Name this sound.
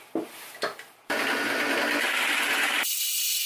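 drill press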